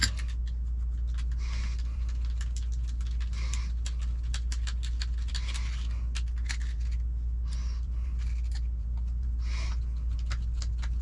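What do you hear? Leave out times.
Hex driver turning small screws into the plastic parts of a 1/10 RC truck kit: irregular faint scratching, rubbing and small clicks of tool and parts.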